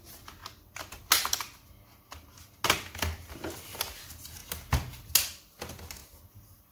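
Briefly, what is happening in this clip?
Irregular clicks, taps and knocks of a laptop being handled and worked on at a repair bench, with several sharper knocks spread through.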